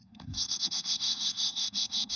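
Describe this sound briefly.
Chickadee nestlings begging in the nest box.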